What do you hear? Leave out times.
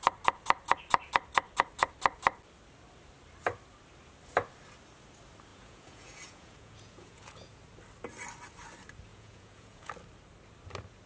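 Carrot being shredded on a hand grater.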